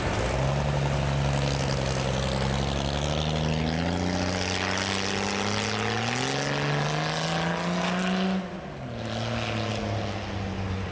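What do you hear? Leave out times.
An engine running under load.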